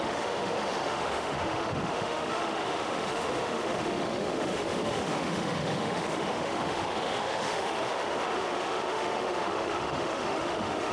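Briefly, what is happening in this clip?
Freight train of loaded double-deck car-transporter wagons rolling past: a steady rumble with wheel clatter over the rail joints.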